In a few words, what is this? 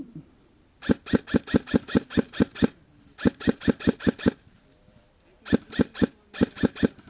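airsoft gun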